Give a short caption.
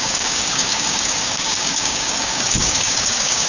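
Torrential rain falling hard on tarmac, stone steps and garden foliage: a dense, steady hiss with countless individual drop splashes.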